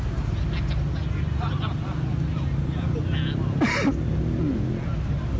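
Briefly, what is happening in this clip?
Busy street ambience.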